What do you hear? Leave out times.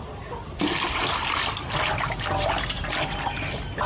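Water splashing and trickling as a table is washed down, with light knocks from the washing.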